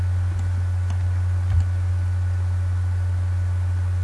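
Steady low electrical hum on the recording, with a few faint computer mouse clicks about half a second, one second and just under two seconds in.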